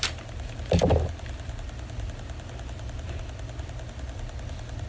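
A single dull knock about a second in, as of something set down or bumped on a tabletop, after a few faint clicks. Then quiet room tone.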